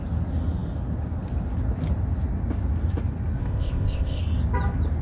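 Cat chewing its food from a bowl, with a few faint crunching clicks, over a steady low rumble that is the loudest sound throughout. A brief squeak comes near the end.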